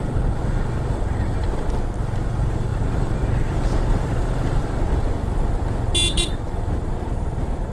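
Motorcycle riding on a gravel road: a steady low rumble of wind and engine, with two quick horn toots about six seconds in.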